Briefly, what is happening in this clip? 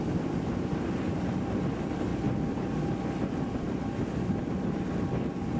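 Outboard motor running steadily, with wind buffeting the microphone.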